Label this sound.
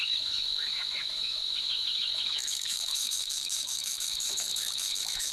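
insect chorus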